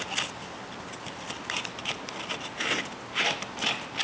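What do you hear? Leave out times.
Coins dropped one by one through the slot of a tzedakah (charity) box: a series of short, sharp clinks.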